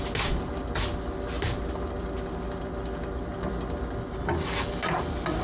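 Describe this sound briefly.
Scattered knocks and clinks of kitchen utensils and dishes being handled on a counter.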